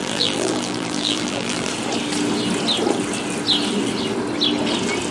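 Small birds chirping: short, high, falling notes repeated irregularly about once a second, over a steady low hum.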